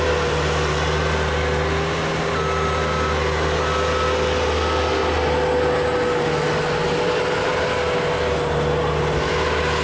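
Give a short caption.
Heavy machinery running steadily: the Diamond Reo dump truck with its bed raised to tip a load of dirt, and a Bobcat S220 skid-steer loader working beside it. A steady whine sits under the engine noise, with short beeps now and then.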